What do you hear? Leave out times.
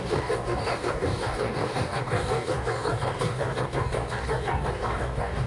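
Strasburg Rail Road steam locomotive hauling a passenger train past, its exhaust chuffing in a quick, steady rhythm over a continuous low rumble of the train rolling on the rails.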